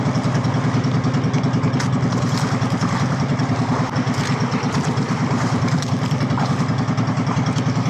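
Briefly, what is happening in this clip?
The small engine of a motorized outrigger boat running steadily under way, with water rushing along the hull.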